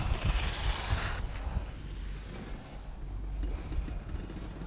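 Wind blowing across the microphone on an open chairlift: a steady low rumble, with a louder hiss for about the first second and a half before it settles.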